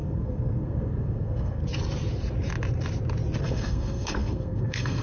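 A picture book's paper pages being handled and turned: a few short, light rustles and clicks over a steady low room hum.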